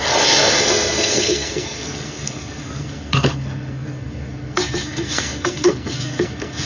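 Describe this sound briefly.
A metal spoon scraping, tapping and clinking against a steel pressure-cooker pot and a blender jar as a coconut-milk curry mixture is emptied in and stirred.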